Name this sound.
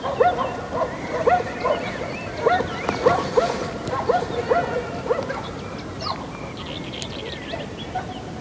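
animals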